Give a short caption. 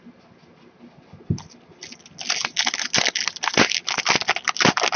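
Foil trading-card pack being crinkled and torn open by hand.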